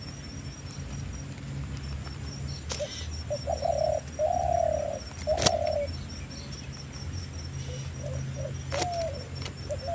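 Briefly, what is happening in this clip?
A bird in the background calls in cooing, dove-like notes.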